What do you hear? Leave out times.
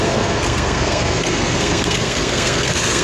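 Isuzu D-Max 2.5-litre diesel engine idling steadily, with a few small clicks.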